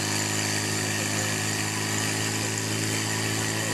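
Portable fire pump engine running steadily under load, an even drone with no change in pitch, pumping water through the attack hoses during a firesport fire attack.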